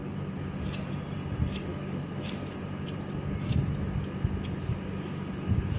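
Hair-cutting scissors snipping through wet hair: about nine short, crisp snips, a few close together, from about half a second in to about four and a half seconds in. A steady low hum runs underneath.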